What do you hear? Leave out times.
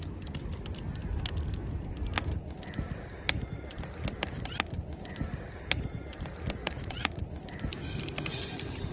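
Wood fire crackling in a steel fire pit, with sharp pops scattered throughout, over a low steady rumble.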